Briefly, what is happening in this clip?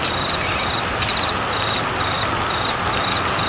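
Steady heavy rain falling on foliage and ground.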